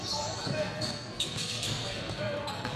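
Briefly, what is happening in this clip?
Live indoor basketball game on a hardwood court: a ball bouncing, sneakers squeaking and players and spectators calling out, with echo from a large hall.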